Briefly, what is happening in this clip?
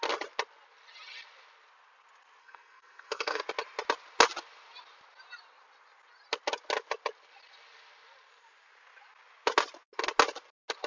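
Aerial fireworks going off.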